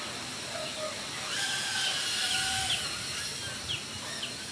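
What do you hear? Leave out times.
Wind blowing ahead of a rainstorm.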